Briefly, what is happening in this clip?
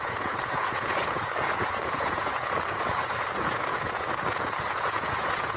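Passenger train coach running at speed, heard from its open doorway: a steady rush of wheel-on-rail noise with a few scattered sharp clicks.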